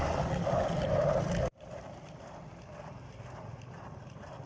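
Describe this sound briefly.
Steel kulfi pot being twisted back and forth by hand in a tub packed with ice and salt.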